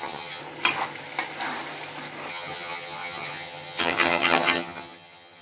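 Spatula scraping and clicking against a kadai as a spice paste of onion, garlic, ginger and green chilli fries in oil, with a soft sizzle underneath. A louder clatter of utensil on pan comes about four seconds in.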